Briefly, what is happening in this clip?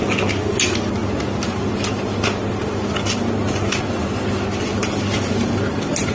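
Scattered sharp clicks of the slide, recoil spring and guide being fitted back onto the frame of a Glock 18 alloy spring airsoft pistol, about six clicks.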